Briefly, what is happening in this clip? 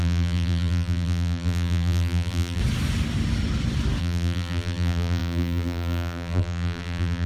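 A BNSF freight train passing.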